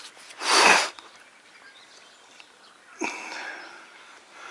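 A person's short, sudden burst of breath noise, once, about a second in, with a fainter sharp sound a little past three seconds.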